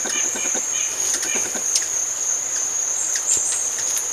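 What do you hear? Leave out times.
Insect chorus singing in the woods: one steady, high-pitched, evenly pulsing drone that does not let up.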